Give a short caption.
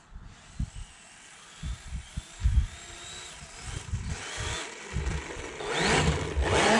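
RC snowmobile's 1/8-scale brushless electric motor whining as it drives through snow.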